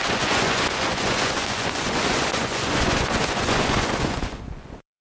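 Surface noise of an old disc recording: a steady hiss with a few sharp clicks and crackles, no voices, fading out about four and a half seconds in and stopping dead about a second later.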